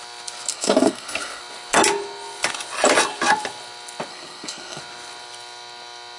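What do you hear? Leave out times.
A steady electrical hum made of several held tones, faint throughout.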